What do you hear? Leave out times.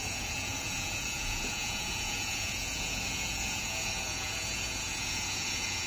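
Electric kharra (mava) mixing machine running steadily, its motor spinning the mix inside the cylinder.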